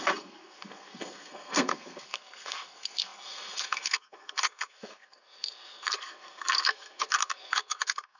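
Rustling and knocking as a scoped hunting rifle is handled, then a string of sharp metallic clicks and rattles as cartridges are loaded into its action.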